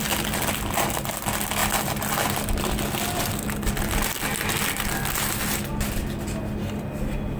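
Plastic packaging crinkling and rustling as a parcel is opened by hand and the folded garment is pulled out. The crinkling dies down about six seconds in.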